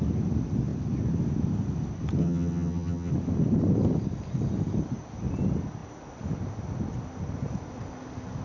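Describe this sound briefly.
Horse trotting on the soft footing of a covered dressage arena, its hoofbeats dull and muffled.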